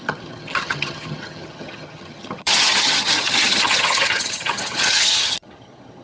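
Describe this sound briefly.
Ingredients being handled and set into a stainless steel pot of pork backbone, with light knocks and clicks.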